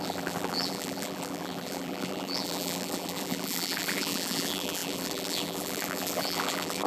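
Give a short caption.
Puppies scuffling and padding through deep snow, heard faintly outdoors.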